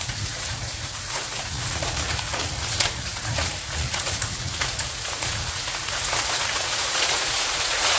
A raw recording of thunderstorm that my father recorded, Istanbul, Turkey. Heavy thunderstorm interrupting sleep at 3 am (but it didn't wake me up)